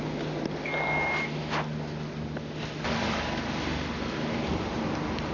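Catamaran's inboard engine running steadily under way, a low even hum, with wind rushing on the microphone that grows louder about two and a half seconds in. A short high beep sounds about half a second in, with a couple of sharp clicks.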